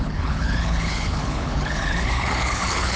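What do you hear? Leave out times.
Brushed 550-size electric motor of a WLtoys 12429 1/12 RC buggy whining, its pitch rising and falling several times with the throttle, over a low steady rumble.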